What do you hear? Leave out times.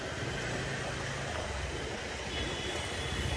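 Busy road traffic heard from a motorcycle.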